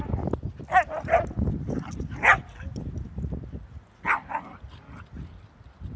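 A dog barking in short, high yips: three spread over the first couple of seconds, then two quick ones close together about four seconds in, over a low rumble.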